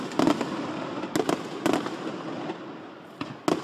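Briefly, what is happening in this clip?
Fireworks display: aerial shells launching and bursting, many sharp bangs at irregular spacing with reverberating noise between them.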